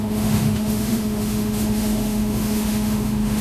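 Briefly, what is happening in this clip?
Steady mechanical hum of an indoor appliance, with a constant low tone and a few faint clicks over it.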